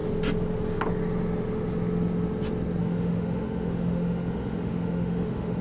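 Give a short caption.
A steady machine hum, with a few light clicks of a metal flip socket being handled and turned over in the hands.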